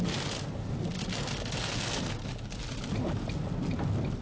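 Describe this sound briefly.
Thunderstorm: rain pouring down, with thunder rumbling low underneath.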